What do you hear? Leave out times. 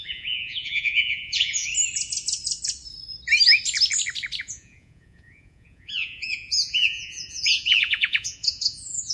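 Small birds chirping and warbling in a dense, high twitter of quick chirps and buzzy trills.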